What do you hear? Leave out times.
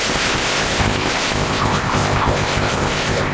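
Wind buffeting the microphone of a moving motorcycle, a loud, steady rush of noise.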